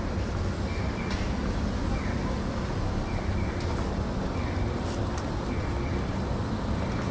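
City street traffic: a steady rumble of passing road vehicles, with a faint high chirp repeating about once a second.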